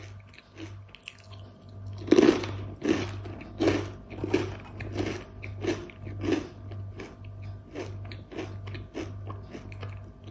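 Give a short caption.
A person biting into crunchy food and chewing it, close to the microphone.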